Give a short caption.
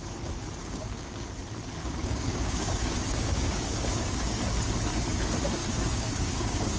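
Chicken pieces in thick gochujang sauce bubbling and sizzling in a pan, with many small pops and crackles.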